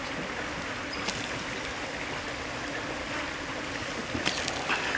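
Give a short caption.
Steady rush of a flowing stream, with a few scattered sharp clicks.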